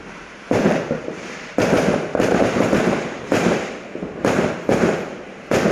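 Aerial fireworks going off: a run of loud bangs, roughly one a second, starting about half a second in.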